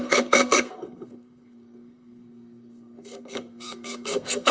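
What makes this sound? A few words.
impact driver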